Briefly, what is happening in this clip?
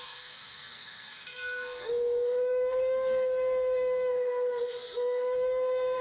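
1897 Baldwin steam locomotive hissing steam.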